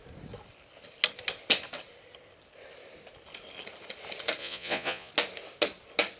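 Scattered sharp cracks of incoming airsoft fire, BBs striking the plywood barricade close by: three cracks about a second in, then a quicker irregular run of them from about halfway through to near the end.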